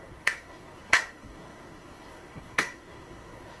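Three sharp clicks from a shampoo bottle and its cap being handled, at about half a second, a second, and nearly three seconds in.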